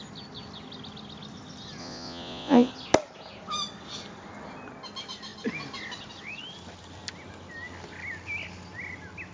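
A champagne cork pops about three seconds in, with a brief loud pitched sound just before it and hissy bursts of fizz after. Birds chirp throughout.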